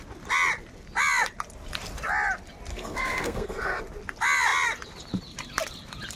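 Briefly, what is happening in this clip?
A flock of house crows cawing, short harsh caws from many birds scattered through the whole stretch, often two or three in quick succession.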